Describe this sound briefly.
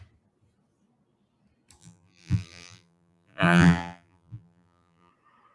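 A few clicks of a computer keyboard.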